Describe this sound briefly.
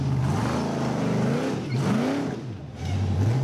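Off-road competition truck engine revving hard, its pitch rising and falling over and over as the driver works the throttle.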